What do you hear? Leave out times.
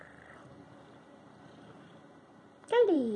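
A cat purring steadily.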